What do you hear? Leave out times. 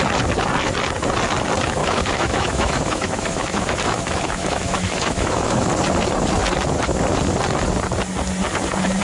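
Outboard motor on a boat at full throttle from a standing start, with wind and water rushing over the microphone.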